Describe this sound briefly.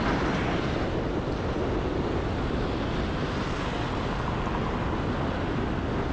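Steady wind rush on the microphone and road noise from riding along a road at speed, with other traffic around.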